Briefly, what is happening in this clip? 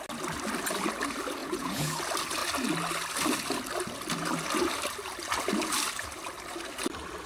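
Water sloshing and splashing with scattered wet slaps and knocks: live eels moving in a shallow, water-filled metal basin, and people wading through a shallow stream.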